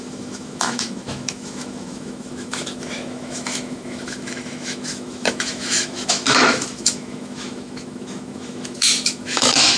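Duct tape wallet being handled and folded: small crinkles and clicks of the tape, with two louder harsh rustles, one past the middle and one near the end.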